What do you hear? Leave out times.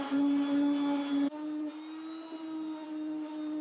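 Electric random orbital sander spinning up.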